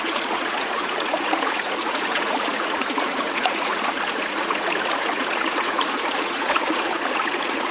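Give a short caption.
Shallow stream running steadily over a rippled bed.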